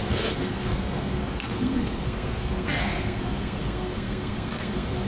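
A few sparse clicks of computer keyboard keys as a command is typed and entered, over a steady faint hiss and hum; the sharpest click comes right at the start.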